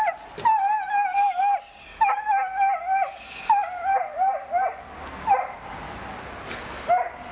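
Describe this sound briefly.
A small, injured terrier-type dog with a broken lower jaw crying out in pain and fear while he is caught in a blanket and carried off. The cries are high, wavering yelps and screams in a long, nearly unbroken run that slowly drops in pitch.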